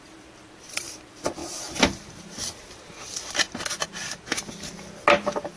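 A trading card being slid into a rigid clear plastic top loader by gloved hands: scattered light plastic scrapes and taps, with one sharper click a little before the end.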